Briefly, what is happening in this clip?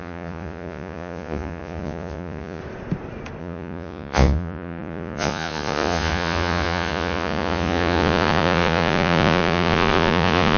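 Car transporter truck: a few knocks early on.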